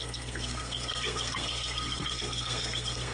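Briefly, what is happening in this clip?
Metal spoon stirring borax powder into water in a glass bowl: soft scraping with scattered light clinks against the glass, the borax not fully dissolving. A faint steady low hum runs underneath.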